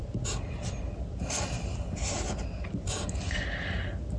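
Red Sharpie fine-point felt-tip marker drawn across a scratch-off lottery ticket's card surface in a few faint, short strokes.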